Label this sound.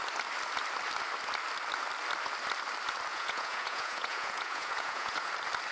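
audience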